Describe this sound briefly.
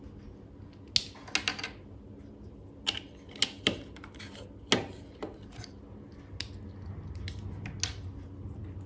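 Plastic LEGO bricks being handled and pressed together: irregular sharp clicks and light clatter.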